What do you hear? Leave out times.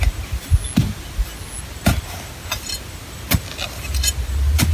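A hand tool jabbed into hard dry soil to dig a hole.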